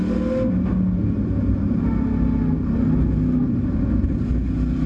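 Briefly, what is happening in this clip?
Chevrolet Camaro race car's V8 engine under hard acceleration, heard from inside the stripped cabin: the revs climb in long pulls and drop off sharply several times as the driver shifts or lifts.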